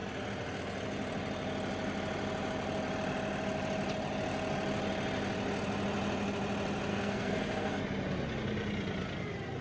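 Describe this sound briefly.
Four-wheel-drive diesel tractor engine running steadily under load.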